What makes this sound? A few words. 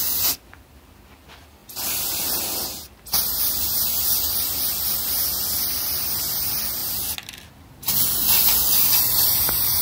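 spray can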